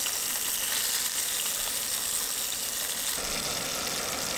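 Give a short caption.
Pacific mackerel frying in olive oil in a small camp pan, a steady sizzle.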